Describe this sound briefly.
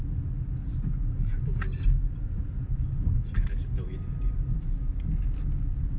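Steady low road and engine rumble heard inside the cabin of a moving car, with a few brief high-pitched squeaks or clicks along the way.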